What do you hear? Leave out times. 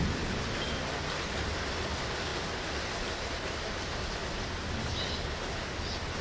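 Steady rain falling in a storm.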